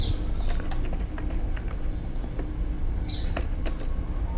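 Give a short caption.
Computer keyboard keys and mouse buttons clicking irregularly as shortcuts are pressed.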